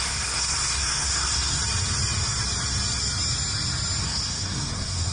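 Small quadcopter motors buzzing as a steady hiss with a low rumble, slowly fading as the Hubsan X4 Desire climbs away over a roof.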